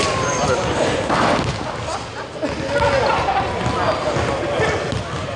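Basketball bouncing on a hardwood gym floor in separate sharp strikes, with one louder, fuller hit about a second in. Players' voices and shouts sound between the strikes.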